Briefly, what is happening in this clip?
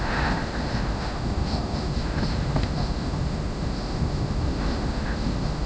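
Rapid high-pitched chirping of small animals in a rice field, over a steady low outdoor rumble.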